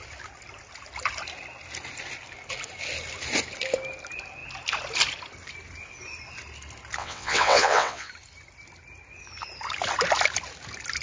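Hands washing pieces of jungle fowl meat in a shallow stream: irregular splashes and trickling as the meat is dipped and rubbed in the water, the biggest splash about seven and a half seconds in.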